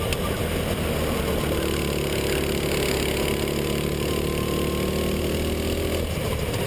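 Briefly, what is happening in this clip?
Racing kart engine recorded onboard, running hard at full throttle.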